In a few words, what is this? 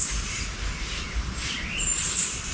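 bird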